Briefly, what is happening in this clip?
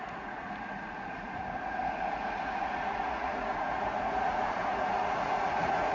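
Class 60 diesel locomotive hauling a train of oil tank wagons along the line.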